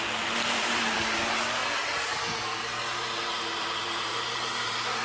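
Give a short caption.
Quadcopter's electric motors and propellers whining steadily.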